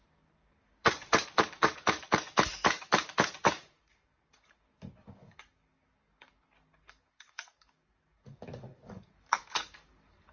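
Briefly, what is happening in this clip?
Golden Eagle M4A1 gas blowback airsoft rifle firing: a single shot.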